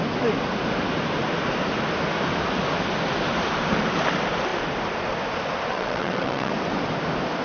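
Steady wash of ocean surf breaking and running up the shallows, with wind on the microphone.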